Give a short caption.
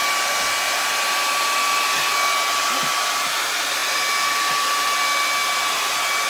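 Handleless handheld hair dryer running steadily on high: a continuous rush of air with a steady motor whine.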